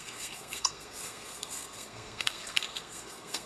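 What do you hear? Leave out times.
Fingers rubbing coarse salt over raw, skewered prawns on a hard plate: faint scraping with scattered small clicks and taps as shells and skewers knock the plate.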